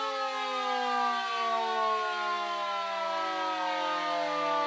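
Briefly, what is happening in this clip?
Two small electric motor sirens, an Elektror and an Auer S2a, give a short wail-up together.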